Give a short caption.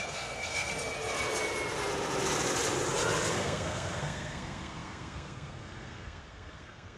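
Fokker 70 jet airliner on landing approach, its two rear-mounted Rolls-Royce Tay turbofans whining over a jet rush.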